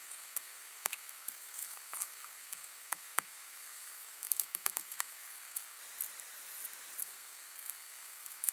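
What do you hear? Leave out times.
Stones and dry soil clicking, knocking and crunching as stones are bedded by hand into the edge of a dug fire pit. The clicks are scattered and irregular.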